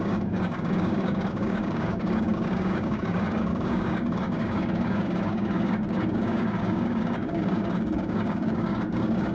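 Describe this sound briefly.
Roller coaster lift mechanism hauling the train up a steep lift hill, heard from on board: a loud, steady mechanical drone with scattered clicks.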